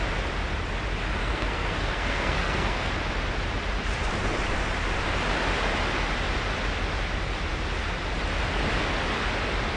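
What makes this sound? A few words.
noise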